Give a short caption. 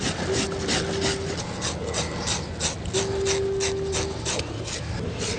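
A hand-held fish scaler scraping the scales off a lingcod on a wooden cutting board.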